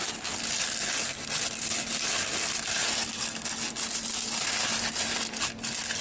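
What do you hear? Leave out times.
Plastic packaging bag crinkling and rustling in irregular crackles as a wrapped car-speaker tweeter is unwrapped by hand.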